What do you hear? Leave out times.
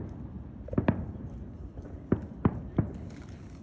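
Aerial fireworks shells bursting.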